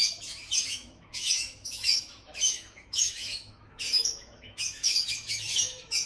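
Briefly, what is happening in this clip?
Lovebird ngekek.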